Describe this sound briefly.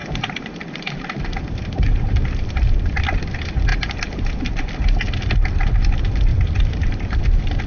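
Underwater crackle of snapping shrimp: a dense, irregular patter of sharp clicks, over a low rumble of water moving against the submerged camera that fades out and returns a few times.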